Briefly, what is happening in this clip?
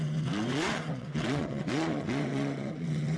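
Lamborghini Huracán Super Trofeo's V10 idling steadily.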